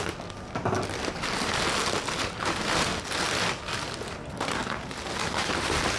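Shiny black plastic wrapping crinkling and crackling as a parcel is pulled open by hand: a dense run of rustles and sharp crackles.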